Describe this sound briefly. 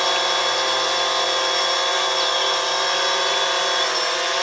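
Propellers of DJI Phantom and DJI Spark quadcopter drones whining steadily in several overlapping tones.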